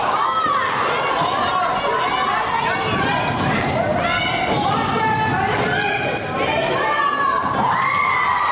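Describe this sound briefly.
Basketball game sounds in a gymnasium: sneakers squeaking on the hardwood court and the ball bouncing, with shouting voices, echoing in the large hall.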